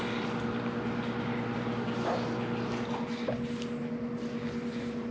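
Hands kneading and squeezing a soft cornstarch-and-conditioner dough, giving faint squishy handling sounds and a couple of small ticks, over a steady low hum in the room.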